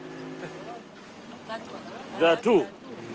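Motorboat engine running at a steady pitch, with a person's voice breaking in briefly about two and a half seconds in.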